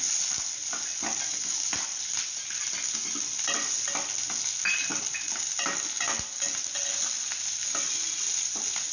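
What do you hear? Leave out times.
Whole shallots and garlic cloves frying in hot oil in an aluminium pot, with a steady sizzle. Frequent short clicks and scrapes come from a metal ladle stirring them against the pot.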